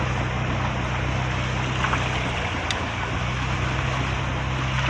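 Steady rushing of floodwater running along a street after a hailstorm, over a low steady hum, with one faint click about three seconds in.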